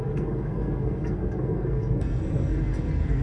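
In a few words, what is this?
coffee cups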